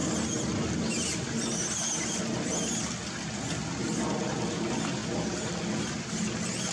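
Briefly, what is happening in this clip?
Electric motor (55T) and metal gears of a 1:18 scale RocHobby Unimog RC truck whining as it crawls through a shallow rocky stream, with running water around it. The high whine comes and goes.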